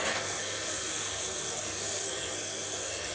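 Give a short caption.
Steady background hiss with scattered handling noises from work on a cordless vacuum's plastic floor nozzle.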